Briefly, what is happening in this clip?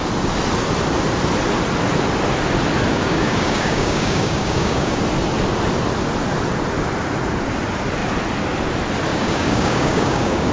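Small ocean waves breaking and washing onto a sandy beach in a steady rush, mixed with wind on the microphone.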